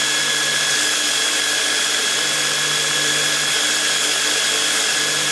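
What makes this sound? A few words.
belt grinder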